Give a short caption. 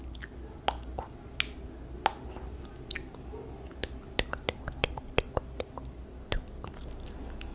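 Close-miked ASMR mouth sounds.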